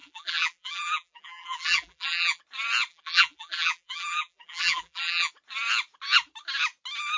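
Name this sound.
chicken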